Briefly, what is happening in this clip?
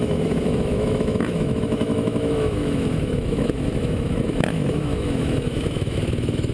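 Dirt bike engines running at low speed, their pitch rising and falling with the throttle.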